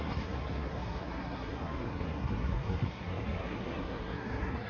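City road traffic: a steady wash of cars and vans passing on a wide street, with wind rumbling on the microphone.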